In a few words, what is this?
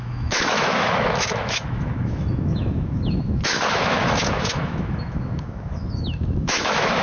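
shotgun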